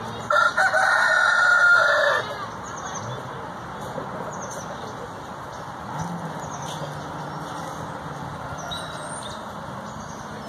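A rooster crowing once: a loud crow of about two seconds, starting under half a second in and falling in pitch at the end.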